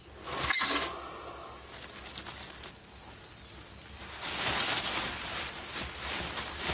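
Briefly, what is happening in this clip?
European hamsters in their burrow: brief scuffling in soil and straw.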